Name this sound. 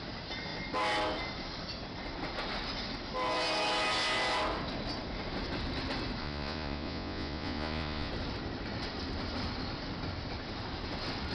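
freight train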